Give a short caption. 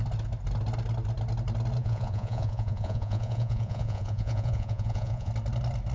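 A 426 Hemi V8 in a 1970 Plymouth Cuda running at a steady idle.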